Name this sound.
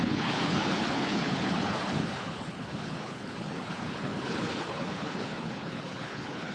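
jet engine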